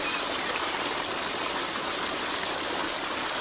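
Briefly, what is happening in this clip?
Steady rushing of a stream, flowing water.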